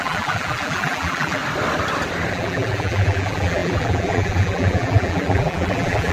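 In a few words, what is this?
surf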